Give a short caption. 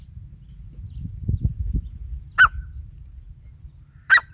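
Grey francolin (teetar) calling.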